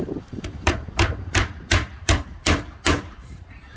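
Hammer driving a nail through a timber capping strip into a wooden shed's wall: seven quick strikes about a third of a second apart.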